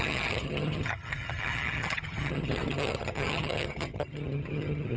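Wind and engine noise in a C-130 Hercules cargo hold with the rear ramp open in flight, as cargo bundles are pushed out for an airdrop, with a series of sharp knocks and rattles about one to four seconds in.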